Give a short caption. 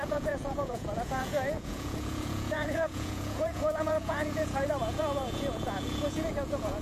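Motorcycle engine running as the bike rides through town traffic.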